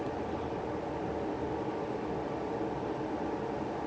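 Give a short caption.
Steady background rumble of downtown street traffic.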